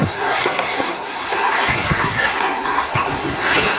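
A group of young children's voices chattering and calling out in the background.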